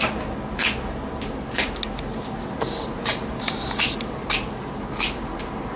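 Plier-style cat claw clippers snipping through a cat's claws one after another: a quick series of sharp snips, about two a second.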